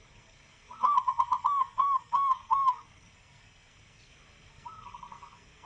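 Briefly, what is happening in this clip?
Zebra dove (perkutut) cooing.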